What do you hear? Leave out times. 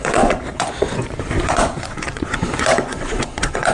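Irregular plastic clicks, knocks and rattles as the old adjustment mechanism is worked loose and pulled out of a VW Golf 2 door mirror housing.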